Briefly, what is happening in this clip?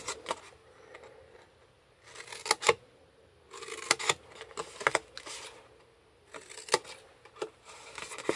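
Small scissors snipping through black cardstock in short, separate cuts with pauses between, trimming the scored flaps off the ends of a box tray.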